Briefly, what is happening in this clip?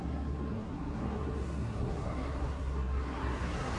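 A road vehicle driving, with engine and road noise.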